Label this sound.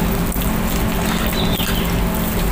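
bird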